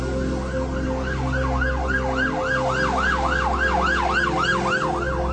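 Emergency-vehicle siren on a fast yelp, its pitch sweeping up and down about three times a second. It swells in about half a second in and fades near the end.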